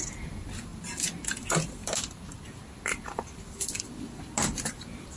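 Scattered small handling noises of paper crafting: soft rustles and light clicks as a glue bottle, a cardstock coffin box and cheesecloth are handled, with one sharper click about three-quarters of the way through.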